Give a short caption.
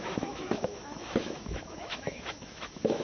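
A soft tennis rally.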